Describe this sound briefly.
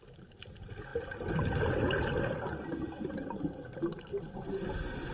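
Scuba diver breathing through a regulator underwater, about four slow breaths. Each breath is a hiss of air through the regulator on the inhale.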